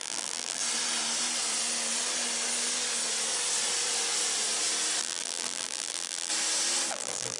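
A Pro Stock pulling tractor's turbocharged diesel engine runs at full throttle under load as it drags the weight sled, steady and very loud. About seven seconds in, the throttle is cut: the level drops and a whine falls away.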